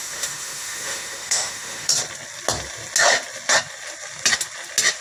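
Metal ladle scraping and knocking against a metal wok as pancit noodles are stirred, about seven sharp strokes over a steady sizzle from the pan.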